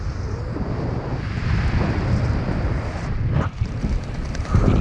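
Wind buffeting the microphone of a helmet camera during a descent under an open parachute canopy, a steady rushing noise. A few sharp rustles come near the end, where the wind grows louder.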